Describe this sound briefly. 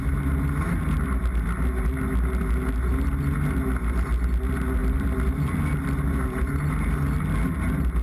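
Polaris snowmobile engine running under way, its revs rising and falling, heard close up from the front of the sled.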